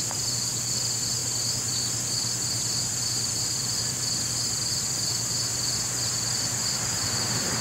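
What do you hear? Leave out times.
Steady chorus of summer insects.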